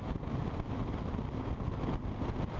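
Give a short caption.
Kawasaki Vulcan 2000's 2-litre V-twin engine running steadily as the motorcycle cruises along, mixed with wind rushing over the chest-mounted microphone and road noise.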